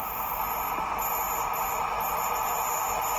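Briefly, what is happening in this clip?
Locomotive-hauled intercity passenger train approaching, its rumble of wheels on rails growing steadily louder.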